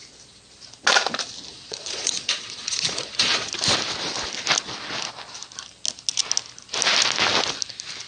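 Rustling and crinkling of plastic eggs and shiny plastic Easter grass being handled in a basket, coming in irregular spells with a louder burst near the end. A sharp click comes about a second in.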